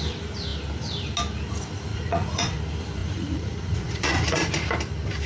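Kitchen utensils and dishes clinking and knocking: a few light taps, then the loudest knock about four seconds in, followed by several quick clatters.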